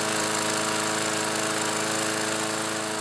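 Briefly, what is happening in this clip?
Briggs & Stratton 675-series mower engine running at full throttle, its governor spring just tightened so it revs higher.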